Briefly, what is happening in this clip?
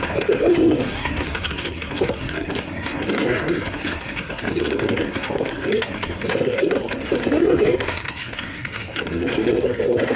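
Domestic pigeons cooing: low cooing calls come in repeated clusters, one after another, with short pauses between them.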